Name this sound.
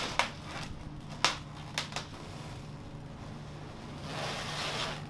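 plastic wrap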